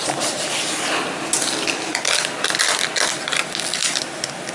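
Decorative paper being handled and pressed onto a notebook page: faint, with a run of soft crinkles and small clicks starting about one and a half seconds in.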